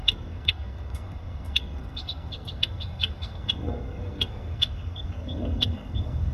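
Male red-winged blackbird giving repeated short, sharp alarm chips, two or three a second, coming faster for a couple of seconds in the middle: the call of a male defending its nesting area.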